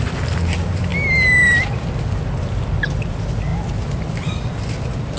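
A baby macaque gives one short, high-pitched cry that falls slightly, about a second in, with a few fainter short calls later. Scattered light ticks and rustles come from monkeys shifting on dry leaves, over a steady low rumble.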